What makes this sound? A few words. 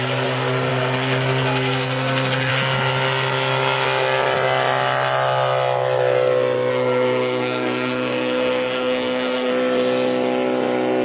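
helicopter engine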